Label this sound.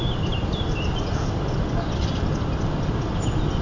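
birds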